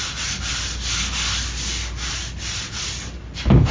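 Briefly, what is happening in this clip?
Sanding sponge rubbed by hand over a spackle patch on drywall in quick back-and-forth scraping strokes, smoothing the patch before painting.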